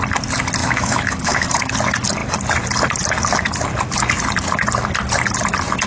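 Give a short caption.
A dog lapping water from a stainless steel bowl: a rapid, steady run of wet splashy laps.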